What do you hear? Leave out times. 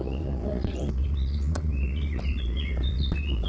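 Small birds chirping repeatedly in quick short notes from the lakeside trees, over a low steady rumble.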